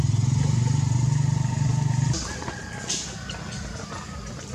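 Motorcycle engine running steadily, a low hum that cuts off suddenly a little over two seconds in. Quieter outdoor background with a few faint clicks follows.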